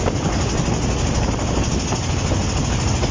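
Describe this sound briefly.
Engine of a wooden river boat running steadily under way, with an even hiss over it.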